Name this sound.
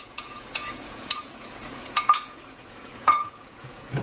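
spoon on bowl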